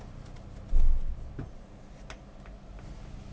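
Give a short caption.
Scattered light clicks and taps from hands working on a model airplane's fuselage and covering.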